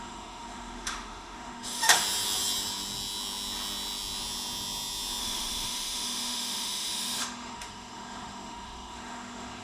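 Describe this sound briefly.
Planoprint 50 exposure unit humming steadily.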